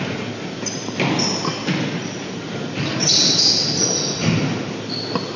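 Basketball shoes squeaking on a hardwood gym floor, several short high squeaks, loudest a little past the middle, mixed with the thuds of a basketball bouncing and players' footfalls.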